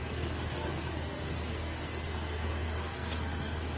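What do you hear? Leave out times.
Steady low machine hum.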